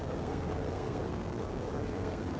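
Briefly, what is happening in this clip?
Kawasaki Ninja 400's parallel-twin engine held near top speed, about 195 km/h in sixth gear, buried under heavy wind rush on the onboard microphone.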